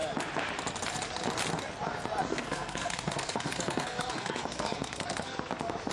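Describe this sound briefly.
Pump-action paintball markers firing many shots in quick, irregular succession, under shouting voices.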